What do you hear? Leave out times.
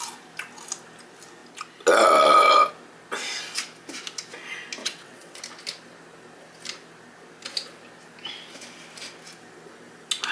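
Close-up crunching and chewing of fried chicken and French fries, many small crisp bites and mouth sounds.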